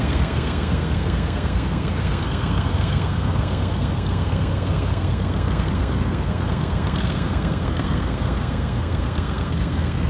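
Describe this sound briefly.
A North American B-25 Mitchell's twin Wright R-2600 Cyclone radial engines running loud and steady at low taxi power as the bomber rolls past, with the propellers adding to the noise.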